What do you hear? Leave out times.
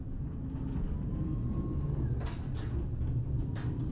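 BT Staxio electric pallet stacker manoeuvring inside a metal trailer box: its electric drive motor whines up and down in pitch over a low rumble of the wheels on the checker-plate floor.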